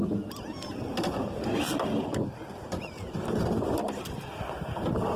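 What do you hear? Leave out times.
A spinning fishing reel being cranked in several short spells, with a few sharp knocks.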